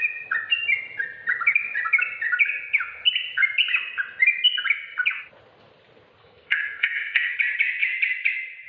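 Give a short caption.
Yellow-vented bulbul singing: rapid, bubbly warbling phrases in two long runs.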